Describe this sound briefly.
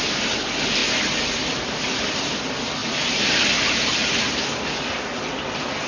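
Handheld shower head spraying water into a shower tray and over a bird standing in it: a steady hiss of spray and splashing that swells and eases a few times.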